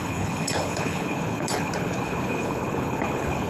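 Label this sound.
wrench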